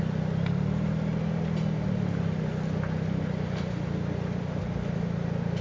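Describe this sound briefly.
Car engine and exhaust droning at low revs, heard from inside the cabin as the car rolls slowly.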